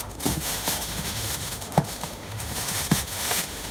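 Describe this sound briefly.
Thin polyethylene (HDPE) plastic bag crinkling and rustling as it is handled around a boxed printer, with a few sharp clicks.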